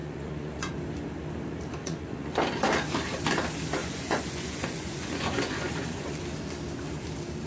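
Onions, garlic and ginger sizzling in an oiled pan over a gas burner, stirred with a metal utensil: a run of scrapes and clanks against the pan from about two and a half to five and a half seconds in. A steady low hum runs underneath.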